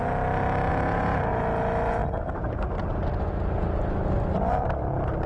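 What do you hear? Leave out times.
Ford Shelby GT500's supercharged 5.2-litre V8 and exhaust under hard acceleration, its pitch rising repeatedly through the gears with short breaks at the upshifts.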